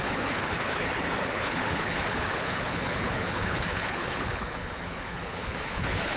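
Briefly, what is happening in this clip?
Rough sea surf breaking and washing onto the shore, swelling and easing in surges, with wind rumbling on the microphone.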